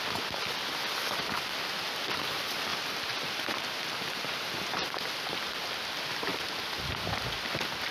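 Steady rain falling on forest foliage and rocks, an even hiss with scattered sharp ticks and knocks throughout.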